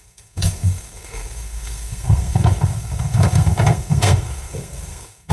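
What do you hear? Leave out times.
A few sharp knocks and clatter of kitchen objects being handled.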